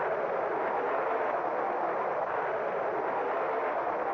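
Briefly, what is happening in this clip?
Jet aircraft engines in flight, a steady even roar that does not change.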